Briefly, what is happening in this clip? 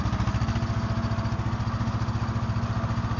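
Farm tractor's diesel engine running, heard from the driver's seat while pulling a ridger.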